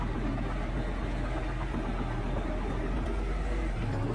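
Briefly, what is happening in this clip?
Heavy diesel engine of earthmoving machinery running steadily under a broad mechanical rumble.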